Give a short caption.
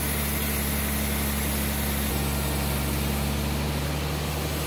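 Large band sawmill running steadily with a deep, even hum.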